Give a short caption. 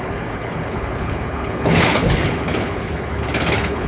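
Inside a Scania Citywide city bus with a compressed-natural-gas engine and ZF Ecolife automatic gearbox, under way: a steady low rumble of engine and road with a driveline whine that rises slowly in pitch several times as the bus gathers speed.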